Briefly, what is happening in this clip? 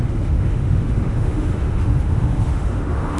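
Wind rushing over the microphone of a camera riding on a moving bicycle, a steady loud rumble, with road traffic.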